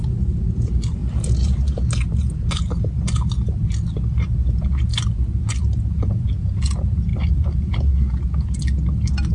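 A person chewing and biting mouthfuls of rice and breaded vegan fish fillet close to the microphone, with scattered small clicks of a fork against a plastic container, over a steady low hum.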